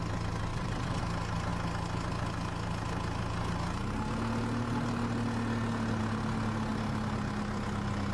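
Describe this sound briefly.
Engine idling steadily with an even, continuous note.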